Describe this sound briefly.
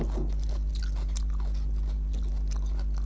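Close-up chewing of hand-fed mouthfuls of rice with fried cabbage and brinjal, with many small crunches and wet mouth clicks scattered throughout. A steady low electrical hum runs underneath.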